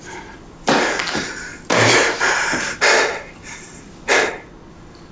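A man taking several loud, sharp gasping breaths with pauses between them, the longest and loudest about two seconds in.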